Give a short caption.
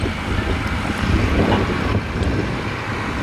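A Fendt tractor's diesel engine runs as it passes pulling a rotary hay rake.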